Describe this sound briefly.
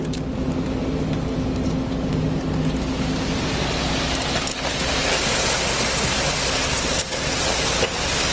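Concrete mixer truck's engine running steadily.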